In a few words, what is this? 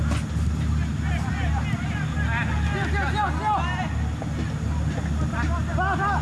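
players' shouts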